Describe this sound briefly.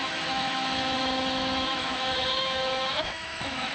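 Cordless drill spinning a carbide die-grinder burr, grinding plastic.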